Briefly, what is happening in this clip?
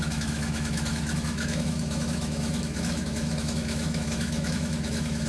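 Motor running loudly with a steady low engine drone.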